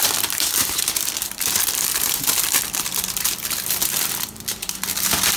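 Clear plastic bag crinkling and rustling as hands work it open around a plastic model-kit sprue, with a couple of brief pauses near the end.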